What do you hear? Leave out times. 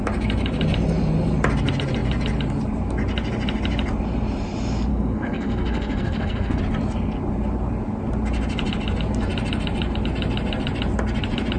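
A coin scratching the coating off a paper scratch-off lottery ticket, in short bursts of quick back-and-forth strokes with brief pauses between.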